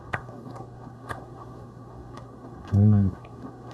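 A person chewing a bite of grilled steak, with a few sharp clicks and a short hummed "mm" about three seconds in.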